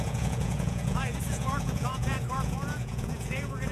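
A man talking from about a second in, over a steady low rumble.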